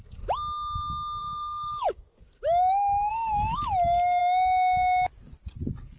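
Minelab Equinox metal detector beeping target tones as its coil sweeps the ground. A short tone comes at the start, then a steady higher tone of about a second and a half, then a longer lower tone that wavers and briefly jumps higher. The target is a small scrap of sheet metal, trash that throws off the detector's numbers and beep.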